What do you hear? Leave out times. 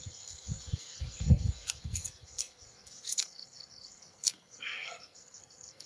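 An insect chirping in a fast, steady pulse throughout, high-pitched.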